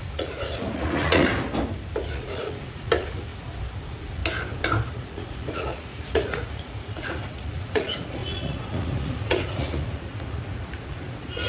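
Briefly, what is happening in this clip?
Chicken being stirred in a metal pan over a firewood stove.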